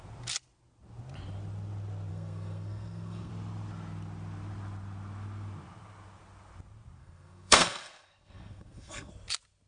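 A single 12-gauge buckshot blast from an IAC Hawk 981R pump-action shotgun, a Remington 870 clone, about seven and a half seconds in, followed a second or so later by the clacks of the slide being pumped to eject the spent hull. Earlier, a steady low hum runs for a few seconds.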